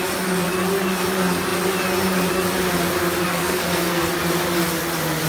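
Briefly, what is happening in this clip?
Levitator 5 electric rotating-wing craft, its wingtip propellers on electric motors buzzing steadily in hover.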